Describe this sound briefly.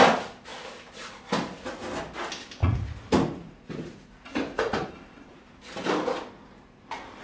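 Flagstones being laid in mortar: irregular knocks, clacks and scrapes of stone on stone and on the floor.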